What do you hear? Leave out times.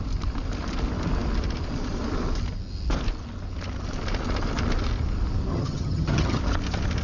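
Mountain bike rolling fast down a dirt trail: continuous tyre noise and wind buffeting on the handlebar mic, with the bike rattling and knocking over bumps.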